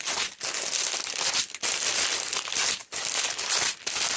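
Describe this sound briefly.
Clear plastic cellophane bag crinkling and crackling loudly as it is opened and handled, with sharp crackles.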